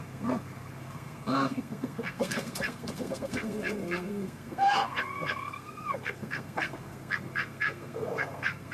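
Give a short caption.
Geese honking in short calls.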